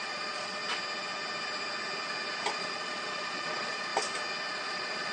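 Steady electric whine of a coal forge's air blower keeping the fire going, with three light metallic clicks spread through it as a steel rod works the coals.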